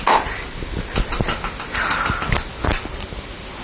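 A cat shifting and sitting up on a kitchen pulley clothes airer, making a series of sharp knocks and clicks; the two loudest come close together about two and a half seconds in.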